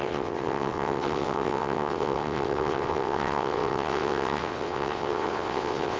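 Mine-train roller coaster cars clattering and clacking steadily along the track, easing off a little over the last couple of seconds.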